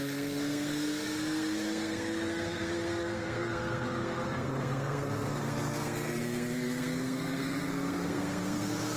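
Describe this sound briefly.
Vintage racing sports cars with engines over 2 litres accelerating out of a corner and passing one after another. Their engine notes overlap and rise again and again as they pull up through the gears.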